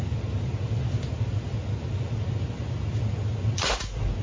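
Byrna SD CO2 launcher firing one solid .68-calibre glass-breaking round over a chronograph, about four seconds in: a single sharp pop with a brief low thud, and a fainter knock about half a second later. The shot clocks about 250 feet per second. A steady low hum runs underneath.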